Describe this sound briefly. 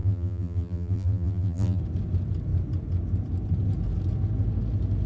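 Car being driven at low speed, heard from inside the cabin: the engine and tyres give a steady low rumble.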